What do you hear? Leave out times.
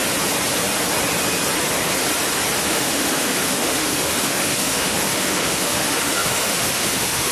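Lockheed Martin F-35B Lightning II hovering for a vertical landing: loud, steady rushing jet noise from its F135 engine and shaft-driven lift fan.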